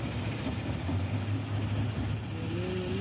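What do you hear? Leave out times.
Heavy diesel engine running steadily under a dense rush of noise.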